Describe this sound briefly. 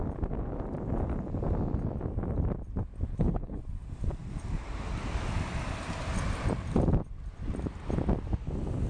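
Wind rumbling on a moving microphone.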